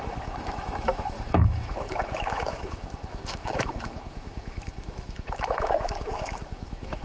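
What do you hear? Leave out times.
Paddling a solo canoe: paddle strokes swishing through the water, several times, with a few sharp knocks.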